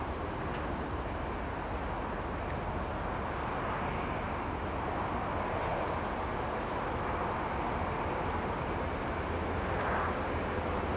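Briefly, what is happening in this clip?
DB class 218 diesel-hydraulic locomotive running its diesel engine while hauling a Kirow rail crane, growing steadily louder as it draws near and passes.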